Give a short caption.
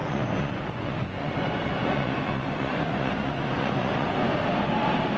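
Toronto subway train approaching through the tunnel and pulling into the station, its rumble growing steadily louder.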